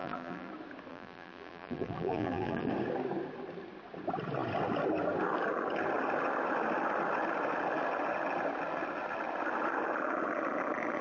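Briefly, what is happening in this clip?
Scuba regulator breathing heard underwater.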